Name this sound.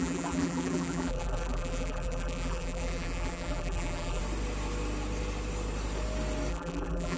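backhoe loader engine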